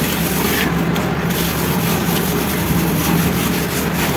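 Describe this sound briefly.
A cloth wet with paint thinner being rubbed over a laminate kitchen shelf to lift stuck glue residue: soft, wet wiping and light scraping over a steady low hum.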